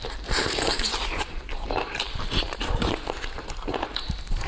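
Biting into and chewing a large chicken leg, close to the microphone: a steady run of short, irregular clicking mouth sounds.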